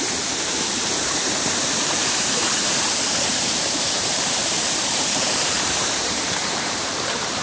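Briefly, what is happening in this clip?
Water rushing and splashing over rocks in a rocky stream and small waterfall: a steady rush with only gentle swells in loudness.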